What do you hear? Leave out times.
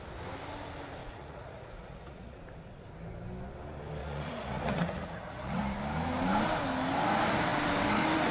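Off-road rally car's engine revving up and down as it climbs steep dirt mounds.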